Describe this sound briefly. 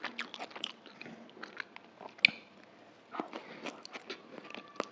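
Crunchy chewing and biting of julienned bell pepper and carrot strips, with many sharp crunches close together.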